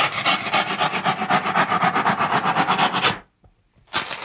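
A thin hand-saw blade sawing through a block of styrofoam in fast, even rasping strokes, about nine a second, that stop abruptly after a little over three seconds. A second short burst of sawing comes near the end.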